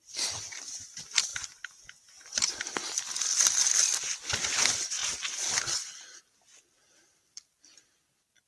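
Handling noise from a rifle with a thermal scope being shifted about: rustling and scraping with many sharp clicks, picked up close by the scope's built-in microphone. It stops about six seconds in.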